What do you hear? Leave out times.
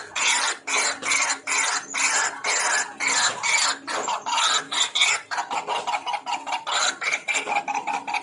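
White-breasted waterhen (ruak-ruak) calling.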